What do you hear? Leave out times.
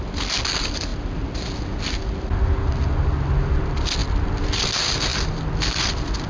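Small rodents scuffling through dry leaf litter: a handful of short rustles.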